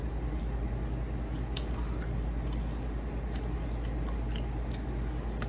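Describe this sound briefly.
Chewing on food, a run of small scattered clicks over a steady low hum.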